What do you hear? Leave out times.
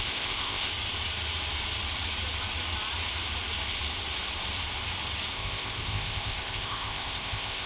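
Mine-train roller coaster running along its track, heard from inside the car.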